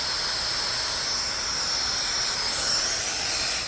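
Harris INFERNO gas torch on a small number-three tip, its flame hissing steadily and high-pitched while heating a copper joint for soft solder; the hiss stops abruptly at the very end.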